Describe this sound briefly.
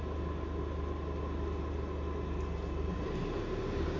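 Scania N230UD double-decker bus heard from inside, its diesel engine running under a low road rumble with a steady whine.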